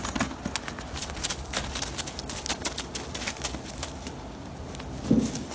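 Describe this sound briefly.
Miniature pony's hooves crunching in snow as it walks, faint scattered clicks.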